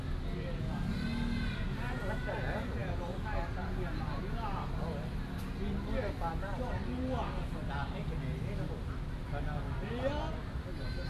in the park, Many old people, Use a variety of different languages in conversation
Zhudong Township, Hsinchu County, Taiwan, 17 January, 11:24